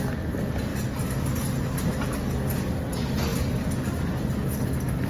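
Shopping cart wheels rolling over a hard store floor, a steady low rumble.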